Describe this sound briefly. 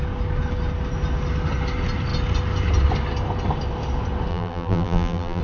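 Passenger train running through town, heard from inside a carriage: steady low rumble of wheels on rails with a constant hum.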